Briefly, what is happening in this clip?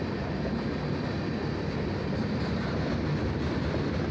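Freight cars of a long mixed freight train, including tank cars and boxcars, rolling past close by: a steady, loud rumble and clatter of steel wheels on the rails.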